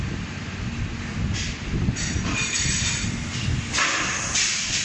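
Injection moulding machine running: a steady low mechanical hum with repeated short bursts of hiss.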